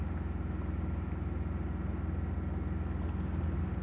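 A sailboat's engine running steadily under power, with an even low pulsing drone that does not change.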